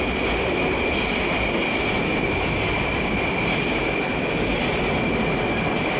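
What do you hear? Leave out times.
Moscow Metro 81-765/766/767 'Moskva' train running into the station and braking to a stop: a continuous wheel rumble with a steady high whine that drops slightly in pitch as the train slows.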